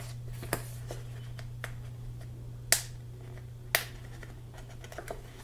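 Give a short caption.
Crisp clicks and crackles of a paper sticker sheet being handled and an adhesive hinge sticker peeled off its backing.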